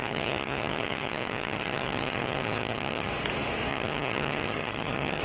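Steady, even hiss of recording background noise, with a couple of faint ticks along the way.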